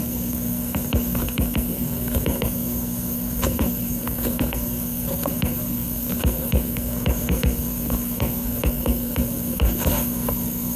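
Stylus tip tapping and clicking on a tablet screen during handwriting: faint, irregular sharp clicks about two a second, over a faint steady low hum.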